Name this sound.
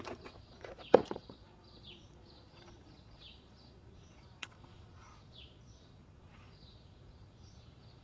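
bird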